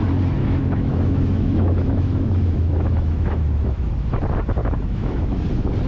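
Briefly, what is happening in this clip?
Outboard motor of a small aluminium boat running steadily under way through choppy water, with heavy wind buffeting the microphone and water splashing against the hull.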